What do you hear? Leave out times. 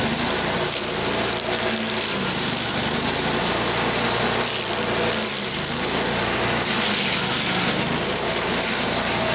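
LASKI F500H stump grinder with its engine running steadily.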